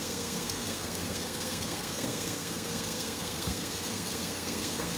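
Heat-and-serve sausage links sizzling steadily in a frying pan, a continuous hiss.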